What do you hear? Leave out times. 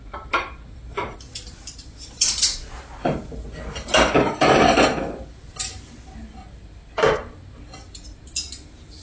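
Tableware being handled and set down on a wooden dining table: scattered clinks and knocks of plates.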